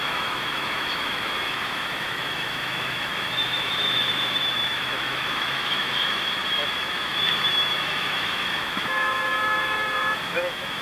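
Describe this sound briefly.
Motorcycle riding in city traffic, with steady engine, tyre and wind noise.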